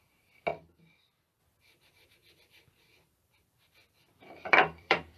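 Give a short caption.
Antique wooden moulding plane and its metal iron handled by hand: small clicks and rubbing of metal and wood.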